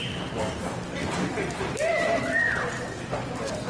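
Spectators cheering and whistling, loudest about two seconds in, over a horse's hoofbeats on the arena dirt.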